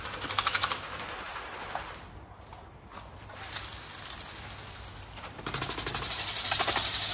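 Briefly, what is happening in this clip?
Electric pressure washer spraying, its pump pulsing rapidly with a hissing jet.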